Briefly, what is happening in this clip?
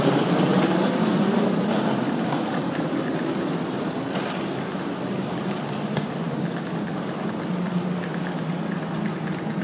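Road traffic: a vehicle passes along the road.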